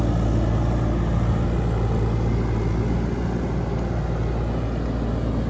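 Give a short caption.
JCB backhoe loader's diesel engine working under load as the machine pushes and levels dirt and rock with its front bucket.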